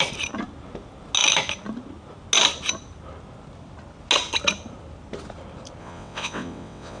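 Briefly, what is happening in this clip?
Motorcycle front fork being bled after an oil change.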